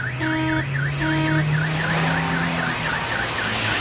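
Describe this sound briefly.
Car alarm going off.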